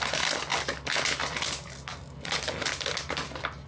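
Crisp packet crinkling and crackling as it is handled, a quick run of irregular rustles with a short lull a little past the middle.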